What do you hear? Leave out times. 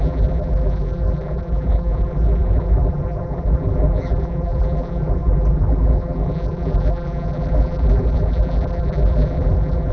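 Steady low rumble with a faint steady hum from a large container ship's machinery as it passes offshore.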